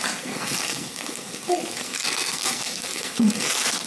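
Foil gift wrap crinkling faintly as it is handled and unwrapped, in a few short spells, the loudest near the end.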